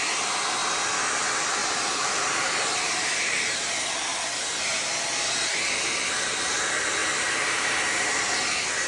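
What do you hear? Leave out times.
Handheld hair dryer blowing steadily on its low setting, its air rushing over wet acrylic paint, with a faint steady whine.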